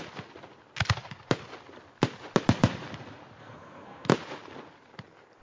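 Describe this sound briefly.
Firework battery (the Mega Starlight Show combination) firing shot after shot.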